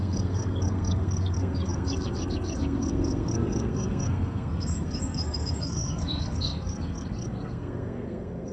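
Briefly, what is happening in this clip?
Outdoor field ambience.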